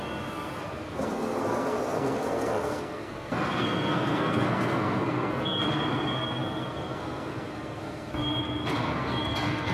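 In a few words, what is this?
machinery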